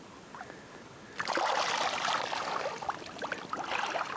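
A rainbow trout splashing at the surface as it kicks free of the hand on release: one sudden loud splash about one and a half seconds in, then smaller splashes and trickling water.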